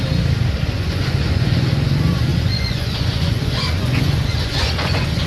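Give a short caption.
Excavator's diesel engine running loudly and steadily during demolition of a concrete and tile wall, with a few scattered knocks.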